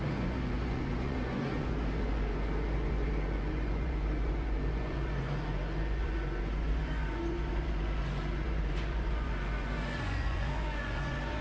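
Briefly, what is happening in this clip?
Compact tractor with a front-end loader, its engine running steadily as it drives around on the gravel floor inside a metal barn.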